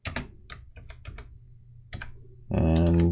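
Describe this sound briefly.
Computer keyboard keystrokes, a handful of separate key presses as a terminal command is typed.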